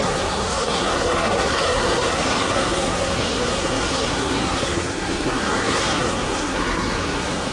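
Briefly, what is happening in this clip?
Aerospatiale AS350B Ecureuil helicopter's turboshaft engine and main rotor running on the ground, a steady turbine and rotor sound.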